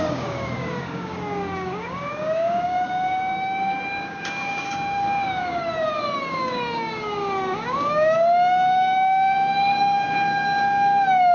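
Fire engine siren wailing in repeated cycles: the tone climbs quickly, holds high for about two seconds, then slides slowly down, about every six seconds. The truck's engine runs underneath.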